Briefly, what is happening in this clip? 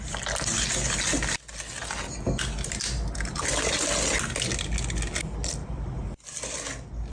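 Kitchen baking sounds in short cut-together clips: rustling and tearing, an egg cracked into a stainless steel mixing bowl, and a whisk clinking and scraping through thick brownie batter, with a few sharp clicks.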